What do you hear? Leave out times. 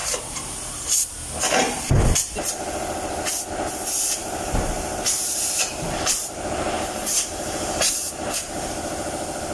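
Gas cutting torch hissing steadily as it cuts through car body steel, with frequent short, sharper spurts of hiss at irregular intervals.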